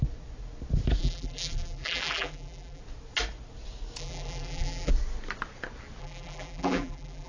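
Sealed cardboard trading-card boxes being handled and lifted off a stack: a string of separate light knocks and taps, with a brief rustling scrape about two seconds in.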